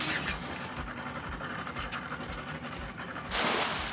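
A crab trap thrown overboard hits the sea with a loud splash near the end, over a steady low rumble.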